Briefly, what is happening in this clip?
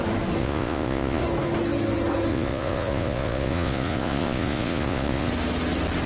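MAN race truck's turbocharged diesel engine running hard, heard loud inside the cab with heavy wind and road noise.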